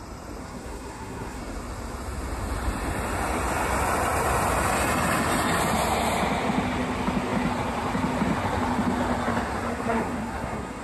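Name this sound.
train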